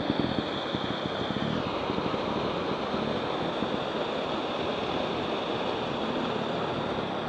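Stream water rushing steadily over rocks in a small cascade.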